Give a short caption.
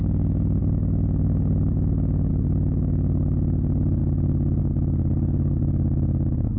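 Triumph Scrambler 1200 XC's 1200 cc parallel-twin engine running under the rider at low city speed.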